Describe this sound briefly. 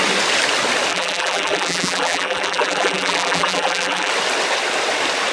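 A small river running over a stony bed.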